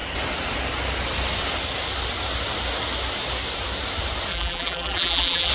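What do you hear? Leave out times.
Heavy downpour falling on forest foliage.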